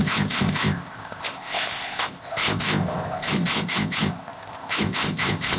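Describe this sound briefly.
Automatic through-hole component insertion machine at work.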